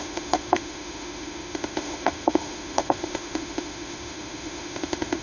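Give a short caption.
Buttons on an Autel MaxiDiag Elite MD702 hand-held scan tool clicking as its menus are stepped through: a few separate presses.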